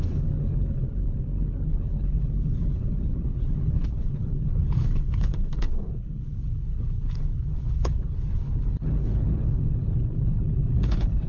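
Car on the move in traffic, heard from inside the cabin: a steady low road and engine rumble, with a few brief sharp clicks.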